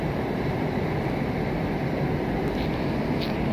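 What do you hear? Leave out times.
Steady roar of city noise heard from high up.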